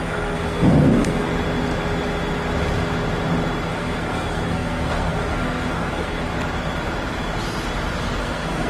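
Steady low mechanical hum over outdoor background noise, with a brief louder low thump about half a second in.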